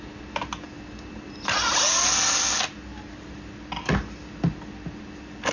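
Cordless drill-driver running for about a second, its motor pitch rising as it spins up, driving out a T15 Torx screw from the vacuum's plastic ball housing. A few light knocks and clicks follow as the drill is set down and the ball is handled.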